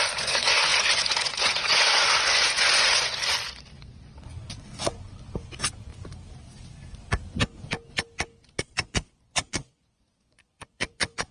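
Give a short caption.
A meat cleaver chopping on a thick round wooden chopping block as lemongrass and red chillies are cut: sharp knocks, some single and some in quick runs of several strikes.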